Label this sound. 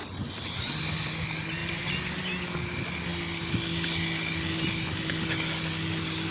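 motor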